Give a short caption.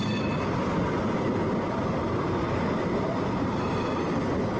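Eurotram tram running on rails.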